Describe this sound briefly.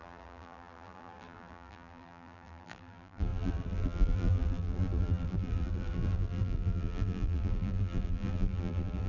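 Riding on a Kawasaki Ninja 650R motorcycle, heard from a handlebar-mounted camera: heavy wind rush on the microphone over the parallel-twin engine, whose note rises and falls with the throttle.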